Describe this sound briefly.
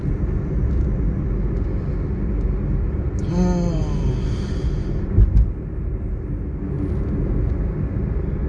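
Steady low rumble of road and engine noise inside a moving car's cabin.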